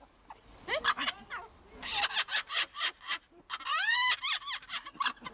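A parrot giggling: quick runs of short, laugh-like cackles, with one loud rising-and-falling squawk about three and a half seconds in.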